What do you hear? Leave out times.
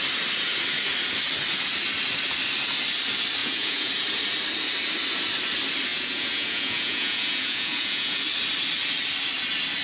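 Märklin model train, an E 69 electric locomotive pulling coaches, running along the layout's track: a steady, loud rushing hiss of wheels and motor with a slowly sweeping tone as it passes.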